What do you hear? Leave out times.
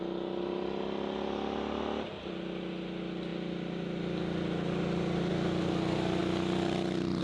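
Royal Enfield Interceptor 650's parallel-twin engine breathing through a Zard exhaust.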